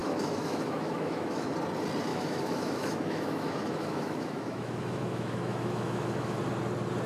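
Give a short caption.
Engines of a harbour cruise boat running steadily under way, heard from on board over a steady hiss of water and air. The engine note shifts several times.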